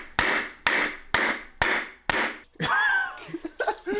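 Rubber mallet striking a wooden block laid on a plastic drift-trike sleeve: six sharp blows about half a second apart, driving the tight sleeve down over the tire.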